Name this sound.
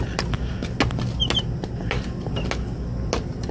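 chick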